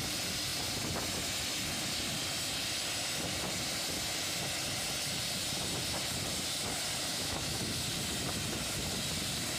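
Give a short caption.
Eurocopter EC145 helicopter running on the ground with its main rotor turning: a loud, steady mix of turbine whine and rotor noise.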